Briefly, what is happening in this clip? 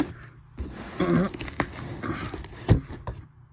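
Scissors cutting into packing tape and cardboard on a small box: a few sharp snips with scraping in between.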